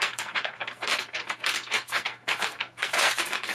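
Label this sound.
paper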